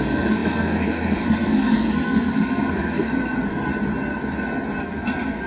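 Loaded rock cars of a Union Pacific freight train rolling past at a grade crossing: a steady rumble and rattle of steel wheels on rail, with a steady high tone running through it.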